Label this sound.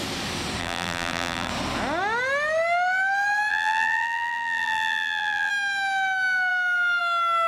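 siren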